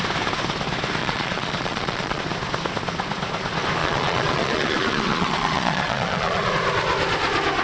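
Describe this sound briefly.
Kaman K-MAX K-1200 helicopter's intermeshing rotors chopping loudly as a very rapid, machine-gun-like blade slap, over its Honeywell T53 turboshaft.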